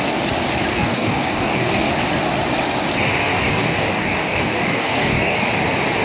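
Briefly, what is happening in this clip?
Steady rushing of a rocky mountain stream cascading over boulders.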